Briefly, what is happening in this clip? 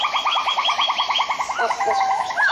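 Tropical forest animals calling.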